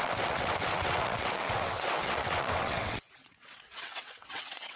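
AR-15 rifle fired in a rapid, unbroken string of shots, stopping abruptly about three seconds in.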